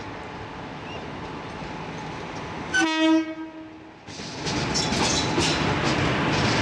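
Indian Railways WAP4 electric locomotive hauling an express train. It approaches with a steady rumble and gives one short horn blast about two and a half seconds in. From about three and a half seconds in, a loud clatter of wheels over the crossover rises, full of sharp clicks, as the locomotive reaches and passes.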